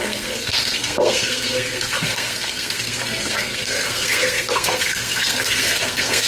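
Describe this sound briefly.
Beef stock pouring from a carton into a glass baking dish of cubed vegetables: a steady splashing trickle.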